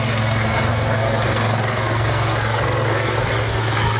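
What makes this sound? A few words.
helicopter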